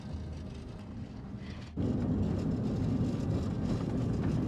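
A car driving, heard from inside the cabin: a steady low road-and-engine rumble. About halfway through it jumps abruptly louder into a denser rush of road and wind noise.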